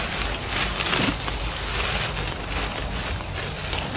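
A steady high insect drone, with dry twigs and leaves rustling and crackling as the sticks are handled.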